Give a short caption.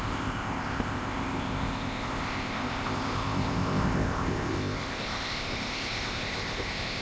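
Street traffic: cars running along the road alongside in a steady wash of noise.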